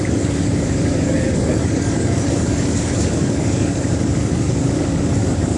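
Boat engine running steadily: a low drone with a faint held tone, mixed with rushing wind and water noise.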